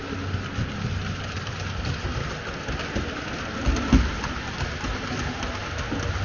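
Märklin H0 model train running on the layout's track: a steady rolling rattle with many small clicks and a low hum, and a louder knock about four seconds in.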